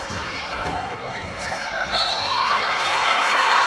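Sounds of a basketball game in an indoor gym: the ball bouncing on the hardwood court among crowd and player voices, the crowd noise growing louder about halfway through as a basket is scored.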